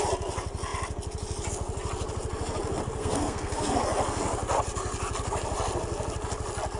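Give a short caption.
Honda Navi's small single-cylinder engine idling with a steady rapid putter, left running to recharge its flat battery after a hard start from long storage.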